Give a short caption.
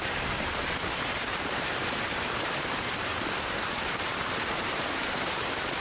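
Steady heavy rain falling, a dense even hiss of drops on a surface.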